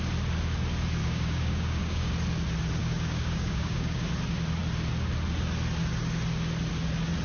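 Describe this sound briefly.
Twin-turboprop aircraft engines and propellers running with a steady low drone and a thin high whine.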